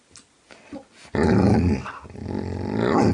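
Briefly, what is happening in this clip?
Dog growl-talking back to its owner.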